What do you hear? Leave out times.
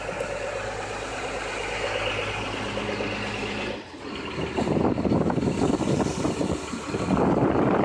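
A skiff's engine running steadily beside breaking surf, with white water rushing over rock ledges.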